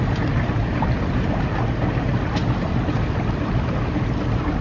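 Diesel locomotive engine running with a steady low rumble as the locomotive slowly reverses a train carrying a rail crane.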